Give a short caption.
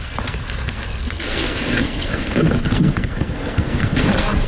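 Polygon D6 mountain bike ridden over rough trail: a steady low rumble of tyres and wind.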